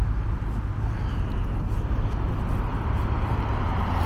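Steady low vehicle rumble with no separate events, the kind heard from a car rolling slowly.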